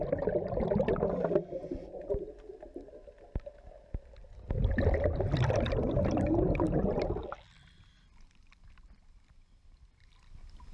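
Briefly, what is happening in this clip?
Scuba regulator exhaust bubbling underwater as the diver breathes out: two long exhalations.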